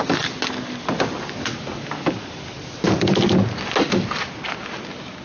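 Handling noise on a plastic canoe: scattered knocks, rattles and rustles as paracord is worked against the hull, with the loudest clatter about three seconds in.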